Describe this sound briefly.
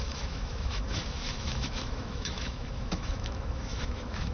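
Honeybees buzzing steadily around a hive, with a few light clicks through it.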